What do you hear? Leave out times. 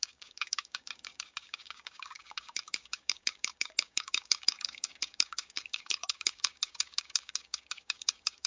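Wooden chopsticks beating a raw egg in a small bowl.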